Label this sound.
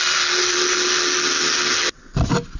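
faucet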